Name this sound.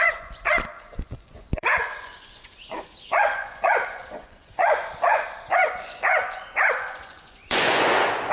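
dog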